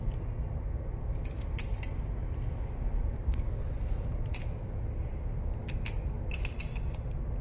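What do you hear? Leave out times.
Irregular metallic clicks and clinks from a copper-pipe swaging tool and its wing-nut clamp bar being handled and fitted onto a copper tube, over a steady low hum.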